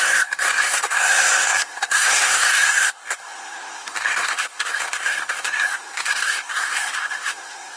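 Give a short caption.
Wood lathe spinning a bark-on log bowl blank while a turning tool cuts into it.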